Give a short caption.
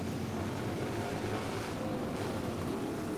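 Vintage motorcycle engines running in a busy outdoor mix.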